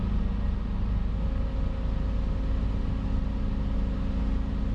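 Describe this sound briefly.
Volvo EC220 excavator's diesel engine running steadily under hydraulic load, a heavy rumble heard from inside the operator's cab.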